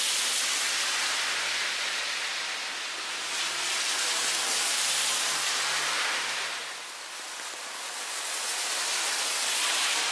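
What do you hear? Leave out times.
Heavy rain falling on wet asphalt.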